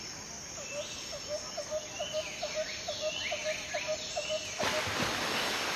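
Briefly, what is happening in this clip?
Several birds calling over a steady outdoor hiss.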